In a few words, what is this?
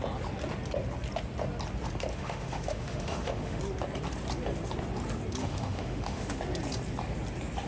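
horse hooves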